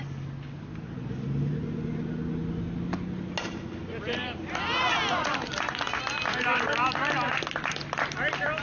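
A softball bat cracks against the ball about three and a half seconds in, and moments later players and spectators shout and clap in a quick run of claps. A steady low hum runs underneath.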